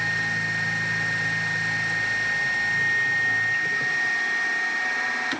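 Milling machine spindle spinning a half-inch Forstner bit at high speed while it drills into a maple block: a steady high-pitched whine over a lower hum that fades out about two and a half seconds in. The whine cuts off suddenly near the end, followed by a faint click.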